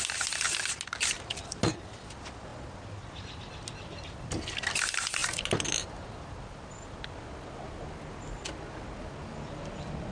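Aerosol spray paint can spraying in two short bursts of crackly hiss, one at the start and one about four and a half seconds in, each ending in a sharp knock. After that only faint, scattered small sounds.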